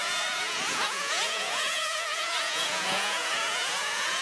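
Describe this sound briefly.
A pack of nitro RC sprint cars racing, their small two-stroke glow engines buzzing at high pitch. The engines overlap, each rising and falling in pitch as it accelerates and eases off around the track.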